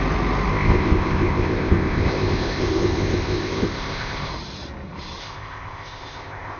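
Mercedes-Benz Axor 3240 truck's diesel engine running loudly, then dropping to a quieter idle about four seconds in.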